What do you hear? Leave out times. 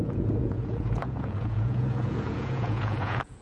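A 2003 Ford Mustang SVT Cobra's supercharged 4.6-litre V8 idling steadily through its SLP Loudmouth catback exhaust, with a deep, even exhaust note.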